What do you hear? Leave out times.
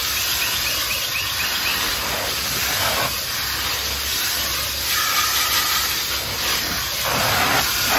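Garden hose spray nozzle hissing as water soaks grass clippings packed into a plastic trash can. The spray swells and eases as it is moved about.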